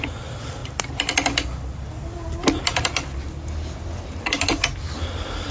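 Three short bursts of rapid clicking as a homemade threaded screw-cone log splitter is turned into the end of a log. The threads are not biting yet and are only pulling wood out.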